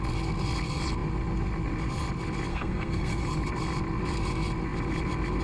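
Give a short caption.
Delta benchtop bandsaw running steadily, its blade cutting through a stack of six plywood sheets.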